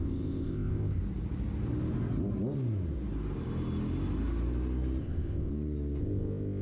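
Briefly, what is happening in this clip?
Kawasaki Z900's inline-four engine heard from the rider's seat, accelerating through the gears.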